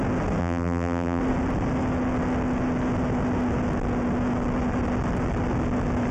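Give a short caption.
Snowmobile engine running loudly and steadily at trail speed.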